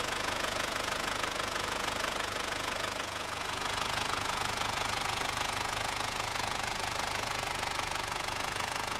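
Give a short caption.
Mitsubishi 4M40 2.8-litre four-cylinder turbodiesel idling with a steady diesel knock.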